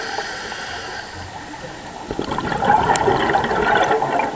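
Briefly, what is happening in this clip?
Scuba diver breathing through a regulator underwater.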